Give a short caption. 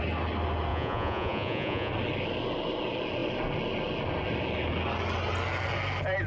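A truck's engine and road noise heard inside the cab while driving, a steady hum.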